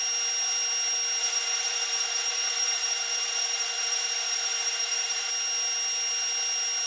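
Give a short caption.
Belt grinder running with a steady whine while the edge of a leather sheath is sanded on its belt.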